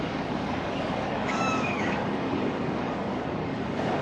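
Steady outdoor background noise, with one short mewing call that falls in pitch about one and a half seconds in.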